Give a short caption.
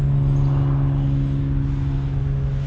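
A steady low mechanical hum that holds one pitch throughout, over a low rumble.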